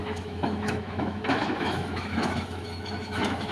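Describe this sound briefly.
Hitachi hydraulic excavator at work: a steady heavy diesel drone with irregular clattering knocks and crashes as its bucket digs and scrapes through rocky soil.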